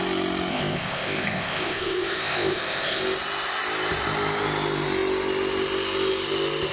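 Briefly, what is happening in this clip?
A few light knocks and handling sounds.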